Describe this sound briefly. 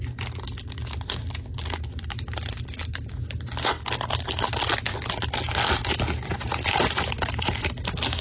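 Foil booster-pack wrapper crinkling and tearing as it is opened by hand.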